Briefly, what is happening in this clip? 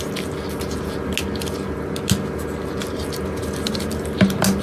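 Irregular small clicks and taps of hand tools on smartphone parts during a phone repair, over a steady low hum.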